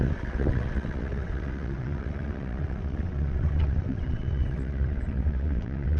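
A vehicle's engine running with a steady low rumble, a few knocks near the start and end, and a short whistled bird call about four seconds in.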